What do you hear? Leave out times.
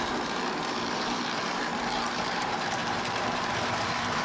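Lionel O-gauge electric toy train running on track.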